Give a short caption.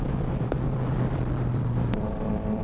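Yamaha Tracer 900 GT's three-cylinder engine on the move, with wind noise.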